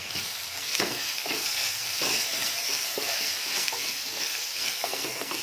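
Chopped tomato and onions frying in coconut oil in a stainless steel pan, sizzling steadily. A wooden spatula stirs the mixture, making repeated short scrapes and knocks against the pan.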